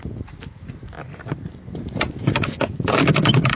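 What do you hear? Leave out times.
Metal compartment door on the truck's side being handled and closed.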